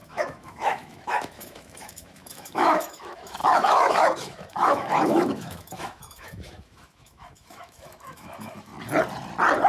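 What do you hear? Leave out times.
Dogs barking in bursts.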